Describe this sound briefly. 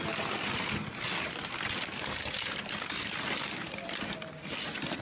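Tissue-paper wrapping being crumpled and pulled open by hand, an irregular rustling and crinkling.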